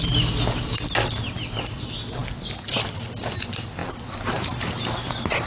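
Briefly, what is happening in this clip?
Footsteps and irregular sharp clicks on a concrete sidewalk while a small dog is walked on a leash, over a low steady hum.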